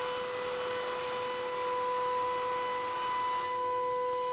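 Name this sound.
router spindle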